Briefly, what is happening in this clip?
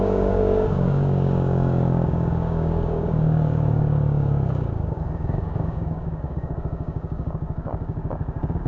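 Motorcycle engine heard from the rider's seat, its revs rising and falling through the gears.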